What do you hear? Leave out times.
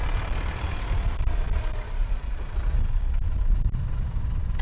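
Ford 6610 tractor's four-cylinder diesel engine working hard through a loud open exhaust, so loud the recording distorts.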